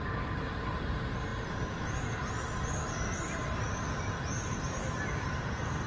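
Steady outdoor urban background: a low rumble of distant traffic. From about a second in, a run of high, thin chirps repeats several times a second.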